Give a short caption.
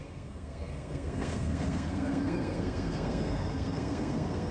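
Freight locomotive's multi-tone horn sounding the grade-crossing signal, long, long, short, long, over a grade-crossing warning bell ringing steadily.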